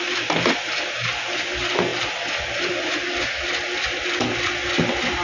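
A cardboard keyboard box and its clear plastic cover being handled and opened: a few soft knocks and rustles over a steady background hiss.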